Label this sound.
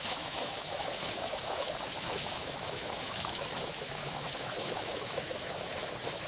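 hose spray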